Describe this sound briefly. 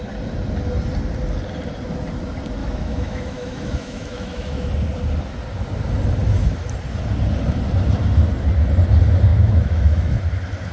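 A tram running on street track.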